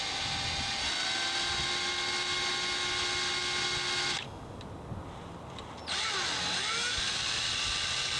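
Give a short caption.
Hand drill running in reverse, spinning a Vortex Power Mixer's steel shaft and paddles in small paint cans.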